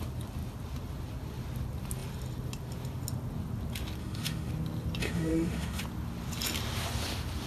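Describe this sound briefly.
Grease gun being worked: scattered sharp clicks from its mechanism.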